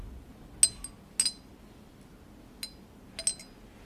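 Metal spoons and forks clinking against ceramic plates in a few sharp, ringing chinks: one about a second in, another half a second later, then a quick pair near the end. A brief low rumble comes in at the very start.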